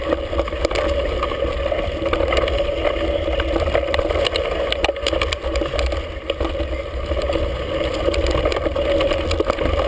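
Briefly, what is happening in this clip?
Mountain bike descending a rough dirt singletrack, heard through a handlebar-mounted camera: steady wind rush and rumble, with frequent knocks and rattles from the bike over the bumps.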